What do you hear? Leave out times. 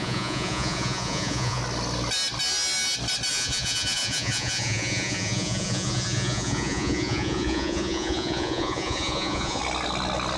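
Heavy Scania diesel trucks pulling away under load, their engines running hard and rising in pitch as they accelerate.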